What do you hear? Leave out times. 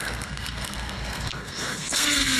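A baitcasting reel whirring as its spool pays out line on two casts, the whine falling in pitch as the spool slows. Single sharp clicks of the reel come between the casts.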